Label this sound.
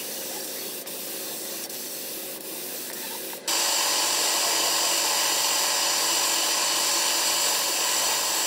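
spray gun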